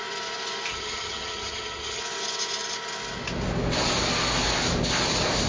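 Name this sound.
spray gun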